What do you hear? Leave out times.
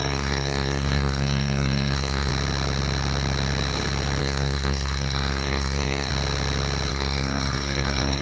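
Electric Align T-Rex 500 RC helicopter in flight, heard from its onboard camera. A steady high whine from the motor and drivetrain runs over the low beat of the rotors, holding constant as it descends under power.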